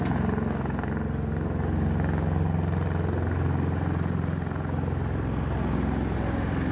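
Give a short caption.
Marine Corps MV-22 Osprey tiltrotor flying low overhead in helicopter mode: its two large proprotors make a loud, steady, deep drone.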